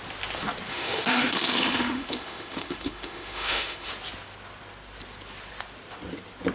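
Handling noise of a cordless drill's plastic gearbox and housing being turned in gloved hands: a rubbing scrape about one and a half seconds in, then a few light clicks and taps as the gearbox is lined up with the motor.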